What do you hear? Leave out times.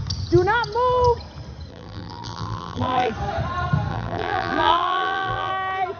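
A basketball game on a hardwood gym floor.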